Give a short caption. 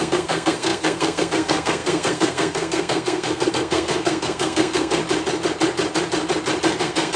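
CNY E900 portable embroidery machine stitching a design: a fast, even clatter of needle strokes.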